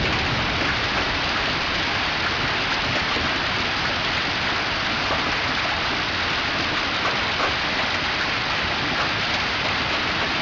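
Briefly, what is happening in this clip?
Heavy hail falling: a loud, steady roar of hailstones and rain striking the ground, grass and street.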